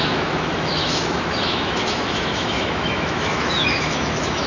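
Outdoor ambience: steady background noise with a low hum and a few faint bird chirps scattered through, one a short quick glide near the end.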